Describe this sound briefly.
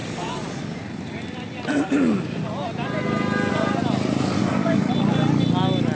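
Voices of people talking.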